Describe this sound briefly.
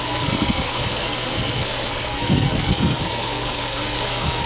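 Subaru Legacy Touring Wagon 2.0R's EJ20 flat-four boxer engine idling.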